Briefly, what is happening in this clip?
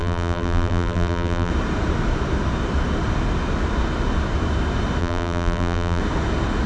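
Staten Island Railway train running: a steady, loud rumble and roar of wheels on rails and traction motors, with faint steady whining tones above it.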